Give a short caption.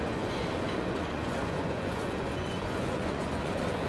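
Empty covered grain hopper cars rolling past on steel rail, with a steady rumble and clickety-clack of wheels over rail joints.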